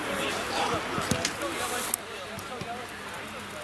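Players' voices calling across an outdoor football pitch, with a few sharp thuds about a second in, typical of a football being kicked.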